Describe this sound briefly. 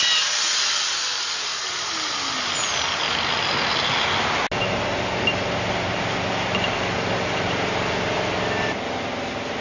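Workshop power-tool noise.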